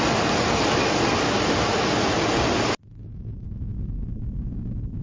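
Steady outdoor background noise with a low engine-like rumble under it, which cuts off abruptly about three seconds in. A deep low rumble then swells up in its place.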